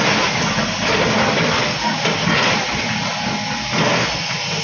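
Volvo crawler excavator working: steady diesel engine and hydraulic noise, with two sharper knocks about two and a half and four seconds in.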